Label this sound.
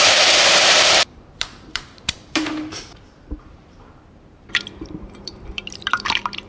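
food preparation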